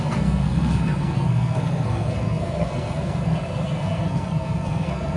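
An engine running steadily, a continuous low rumble, with faint voices behind it.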